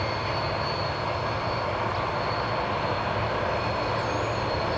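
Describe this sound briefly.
TasRail TR-class diesel-electric locomotives of a freight train approaching, a steady low engine hum with a few faint bird chirps.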